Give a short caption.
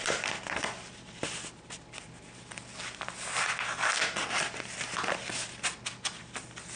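Paper banknotes, a stack of US twenties and fifties, handled and counted one bill at a time: the crisp paper crinkles and snaps in irregular flurries, with short quieter pauses between them.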